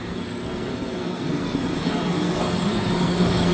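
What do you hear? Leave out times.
Weiler Omni V220 meat grinder's electric grind motor and auger gearmotor running at their fastest speeds under variable-frequency-drive control.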